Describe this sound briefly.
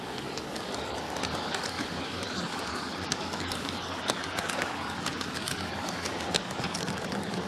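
G-scale model train running on its track, heard from track level.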